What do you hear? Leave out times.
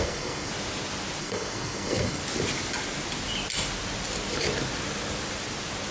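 Mostly near silence.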